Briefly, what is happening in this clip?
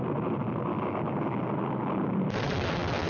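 A rocket launching: a steady, noisy roar of rocket engines. The roar is duller.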